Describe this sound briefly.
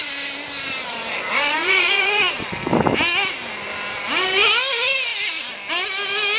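Nitro engine of a Tamiya TNX 5.2 radio-controlled monster truck, a high-pitched whine revving up and down again and again as it is driven.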